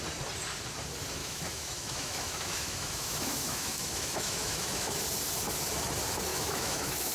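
Steam locomotive and its coaches rolling toward and past at low speed: a low rumble with scattered clicks of wheels over rail joints, growing louder as it nears, and a rush of hiss in the last second.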